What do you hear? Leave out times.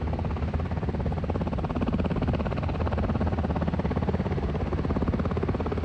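US Coast Guard MH-60 Jayhawk helicopter flying low overhead.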